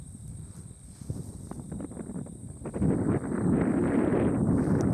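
Wind buffeting the microphone. A strong gust builds about two and a half seconds in and lasts a couple of seconds.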